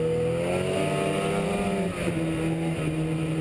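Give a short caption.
Polaris Switchback Pro-R 800 snowmobile's two-stroke twin engine running under way.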